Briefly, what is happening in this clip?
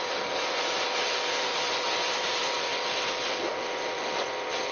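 Kranzle 1152TST pressure washer running under load, its high-pressure jet spraying and rinsing soap off a car: a steady hiss with an even whine.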